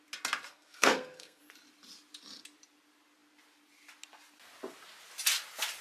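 Aluminium drink cans knocking and clattering against a plastic can holder and a stainless-steel counter as they are handled, with a sharp knock about half a second in and a run of clatters near the end. A faint steady hum underneath stops a little past halfway.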